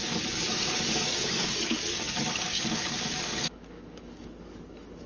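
Water running from a kitchen tap into a stainless steel sink, splashing over a laptop keyboard assembly held under the stream to rinse off sticky spilled sports drink. The steady flow cuts off suddenly about three and a half seconds in.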